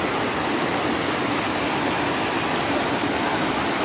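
Floodwater rushing across a street and churning past concrete pipes: a steady, unbroken rush of turbulent water.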